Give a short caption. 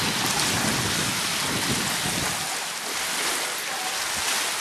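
Small waves lapping and washing up onto a beach of coarse coral sand.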